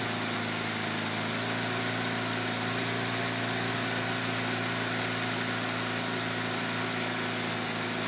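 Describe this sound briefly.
Outboard motor of a coaching launch running steadily, over wind and water hiss.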